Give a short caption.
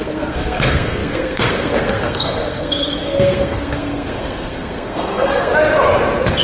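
A futsal ball being kicked and bouncing on a hardwood gym floor, a few sharp knocks that echo around a large hall.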